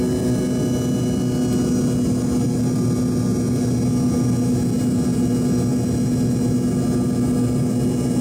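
Steady cabin drone of an Embraer 145's rear-mounted Rolls-Royce AE 3007 turbofan engine just outside the window during the climb. It is a constant low hum with faint high whining tones over rushing noise.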